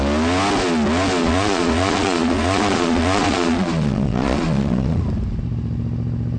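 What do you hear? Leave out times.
2014 Honda VFR800F's V4 engine through a GPR slip-on silencer in racing set-up, revved in quick repeated blips while standing.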